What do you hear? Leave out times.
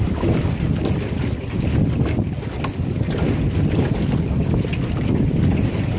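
Wind buffeting the microphone as a small aluminum boat moves across a lake, with water washing along the hull.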